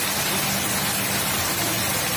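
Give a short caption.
Tiger prawns sizzling in hot oil in a frying pan: a steady, even hiss.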